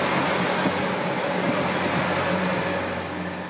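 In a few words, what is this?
train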